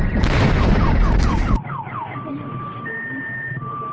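Car alarms sounding, most likely set off by the meteor's air-burst blast wave: a falling whoop repeated a few times a second, then steady alternating high beeping tones. For the first couple of seconds a loud burst of noise covers them, then it cuts off abruptly.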